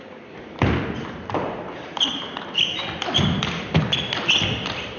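Table tennis rally: the ball clicks in quick succession off the bats and table, starting about a second in after a short quiet pause. Shoes squeak short and high and thud on the court floor as the players move.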